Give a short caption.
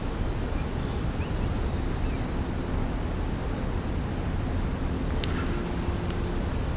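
Outdoor ambience.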